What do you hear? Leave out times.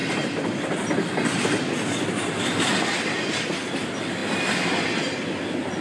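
CSX double-stack intermodal freight train passing close at speed.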